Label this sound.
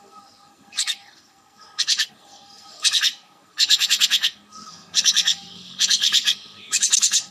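myna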